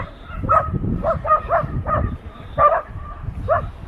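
A dog barking repeatedly, about nine short, high yaps in quick runs.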